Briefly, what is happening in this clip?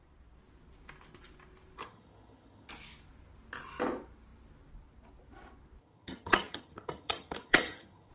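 Irregular small clicks, taps and rattles from the battery compartment of a cauldron lamp: a screwdriver working the cover screw, and batteries being fitted and pressed into their contacts.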